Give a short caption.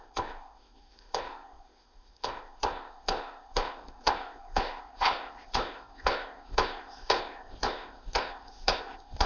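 Hammer nailing a steel roof-tile sheet down onto wooden battens: a few strikes.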